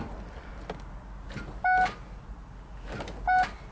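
Car's dashboard warning chime sounding two short beeps, about 2 s and 3.3 s in, with a few faint clicks from the driver's controls in between; the car's battery is flat and needs a jump-start.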